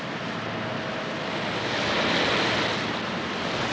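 Steady rushing noise of wind and sea that swells about halfway through, over a low steady hum.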